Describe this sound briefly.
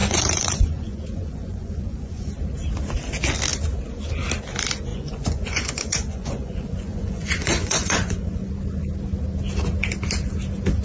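Scratching and rustling on fabric in short bouts, with sharp clicks.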